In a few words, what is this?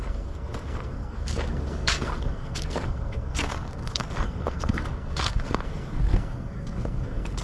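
footsteps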